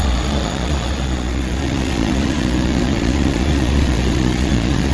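Low, steady rumble of a distant NJ Transit ALP-45DP locomotive running on its diesel engine.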